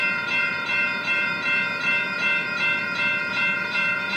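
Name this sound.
crossing bell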